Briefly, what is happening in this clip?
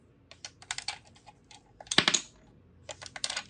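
Hard plastic toy train parts clicking and knocking as a toy Thomas the Tank Engine is taken apart by hand with a plastic toy screwdriver and its wheels are pulled off. Irregular clicks throughout.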